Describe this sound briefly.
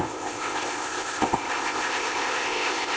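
New Year's Eve fireworks.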